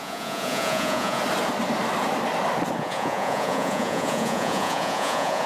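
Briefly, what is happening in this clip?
Freight train of car-carrier wagons loaded with vans approaching and passing at speed.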